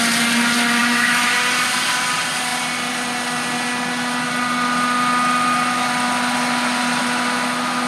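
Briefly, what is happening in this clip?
Claas Jaguar 970 self-propelled forage harvester chopping maize alongside a Fendt tractor and trailer.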